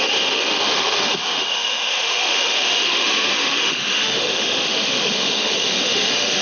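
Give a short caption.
Boeing 787-8's Rolls-Royce Trent 1000 turbofans running as the airliner taxis past, a steady jet rush and whine.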